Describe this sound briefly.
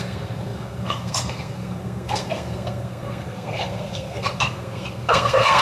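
Kitchen utensils clattering in a drawer as someone rummages through them. Light scattered clicks come first.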